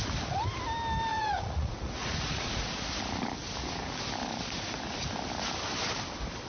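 Tabby kitten meowing once, a call of about a second that rises and then holds before dropping off, after low rustling at the start. Two fainter short sounds follow a few seconds later.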